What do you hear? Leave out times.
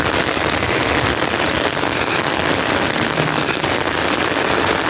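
Heavy hurricane rain pouring steadily, a dense even hiss of falling water, broken a few times by short dull thumps.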